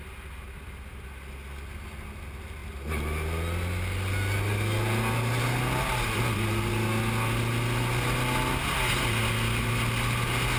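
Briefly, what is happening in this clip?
Formula 3 single-seater's engine heard from the cockpit under hard acceleration, its pitch climbing and dropping at each upshift.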